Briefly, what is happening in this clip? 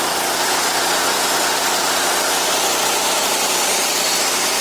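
Wood-Mizer LT15 portable band sawmill running steadily under load, its engine-driven band blade cutting lengthwise through a locust log.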